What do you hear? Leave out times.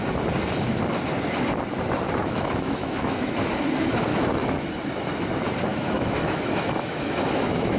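Freight train of Pertamina fuel tank wagons hauled by a KAI diesel locomotive, passing close on a curve. The wheels clatter steadily over the rails, with a few brief high-pitched wheel squeals.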